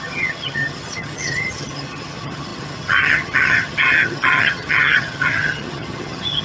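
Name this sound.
crow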